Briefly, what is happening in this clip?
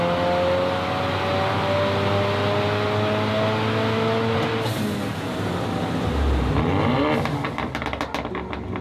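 A 2020 Ford Mustang's tuned 2.3-litre EcoBoost turbocharged four-cylinder, with a sports-cat downpipe and the stock exhaust, pulling at full throttle on a chassis dyno.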